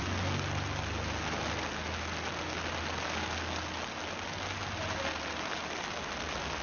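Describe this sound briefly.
Steady hiss of heavy rain, with a deep sustained drone beneath it that shifts pitch a few times.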